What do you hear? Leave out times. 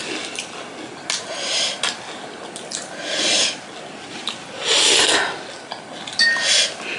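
Mouth sounds of people eating pani puri: crunching the hollow fried shells and slurping the broth, in a series of short noisy bursts.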